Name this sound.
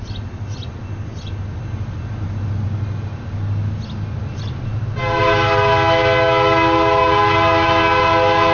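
train horn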